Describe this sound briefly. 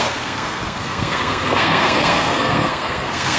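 Small sea waves breaking and washing up a sandy beach, swelling and easing, with wind blowing on the microphone.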